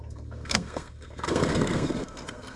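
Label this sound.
trolling motor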